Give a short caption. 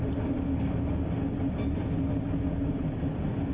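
Diesel suburban railcar running along the line, heard from inside the leading car: a steady low engine and wheel drone with a few faint clicks from the wheels.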